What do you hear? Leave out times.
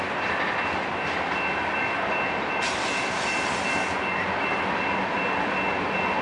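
Freight cars of a long BNSF mixed manifest train rolling past: a steady, loud rumble and clatter of steel wheels on rails.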